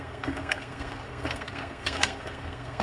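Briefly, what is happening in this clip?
Shell-on clams being stirred in a frying pan with wooden chopsticks: an irregular run of clicks and taps as shells and chopsticks knock against each other and the pan.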